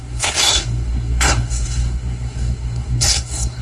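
Scissors cutting a small piece of velcro (hook-and-loop tape), a few faint separate snips.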